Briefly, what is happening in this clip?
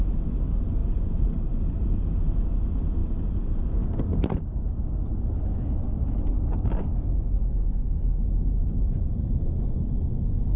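Steady road and engine rumble heard inside a moving car.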